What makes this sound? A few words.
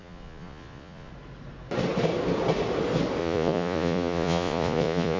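train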